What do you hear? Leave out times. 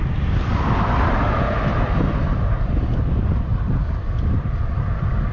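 Strong wind buffeting the camera's microphone as a low, steady rumble while riding a bicycle into a headwind.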